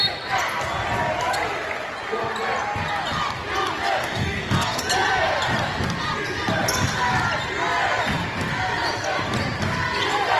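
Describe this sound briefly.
Basketball game in a gym: many crowd voices talking and shouting over each other, with a basketball bouncing on the court floor underneath, in a large echoing hall.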